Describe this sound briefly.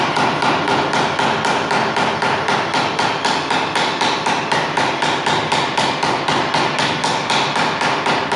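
A flat smoothing hammer taps rapidly and evenly on a 3D-printed plastic mold, which is sandwiched over sheet metal on an anvil, driving a logo relief into the metal.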